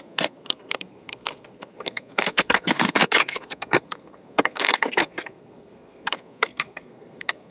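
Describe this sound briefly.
A sheet of paper being folded and creased by hand: crackly rustles and scrapes in several short clusters.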